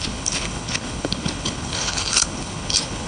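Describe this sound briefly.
Large knife blade shaving and carving a piece of wood.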